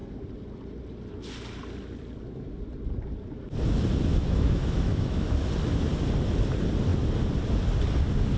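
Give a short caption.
Wind buffeting the microphone and water rushing along the hull of a sailing catamaran under sail.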